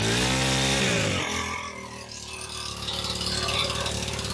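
Robin four-stroke brush cutter engine just pull-started, running fast at first, then dropping back about one and a half seconds in to a steady idle. The idle is still set a little high on this unadjusted machine.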